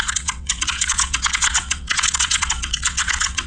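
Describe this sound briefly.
Fast typing on a mechanical keyboard with Kailh Speed Bronze (Thick Gold) clicky switches: rapid runs of sharp clicking keystrokes in bursts, broken by brief pauses.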